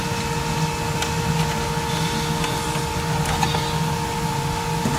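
Steady low machine hum with a constant mid-pitched tone, and a few faint clicks from a plastic wiring-harness connector being handled.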